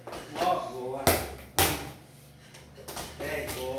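A ball hitting a hard tiled floor twice, about half a second apart, with short bits of voice before and after.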